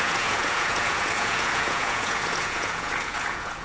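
Audience applauding: steady clapping that dies away near the end.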